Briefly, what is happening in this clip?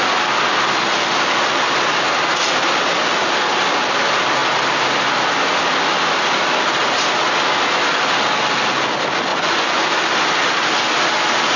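Steady, loud machinery din of a ship's engine room with its diesel engines running: an even noise with faint steady hum tones running through it.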